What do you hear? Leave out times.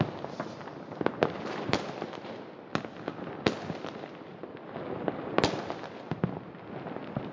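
Many fireworks and firecrackers going off.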